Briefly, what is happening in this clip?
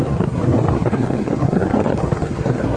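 Motorbikes running at speed on the road, with wind buffeting the microphone as it rides alongside: a loud, steady rush of engine, tyre and wind noise.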